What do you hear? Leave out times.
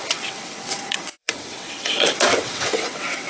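Plastic spatula scraping and clicking in a plastic bucket as the last of the resin mortar is scooped out.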